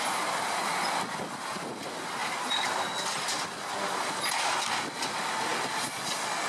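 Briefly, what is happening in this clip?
Mack LEU garbage truck with an Amrep automated side loader running at the curb, its diesel engine and hydraulics making a steady noise.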